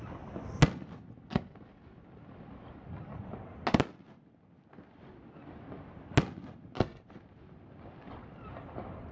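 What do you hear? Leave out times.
Aerial fireworks display.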